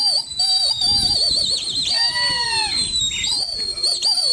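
Loud, long high whistling from the pigeon keepers working their circling flock, held notes that warble and break off several times, with lower sliding whistles or calls beneath.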